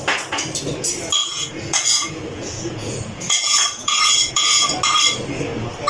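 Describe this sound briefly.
A spoon scraping and knocking against a nonstick pan as fried cashews and rice are scraped out onto a bowl of pulao.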